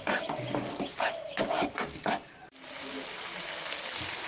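Wooden spatula stirring a Schezwan egg-and-vegetable mixture in a non-stick pan, scraping and knocking against the pan about five times. From about three seconds in, a steady sizzle of the mixture frying.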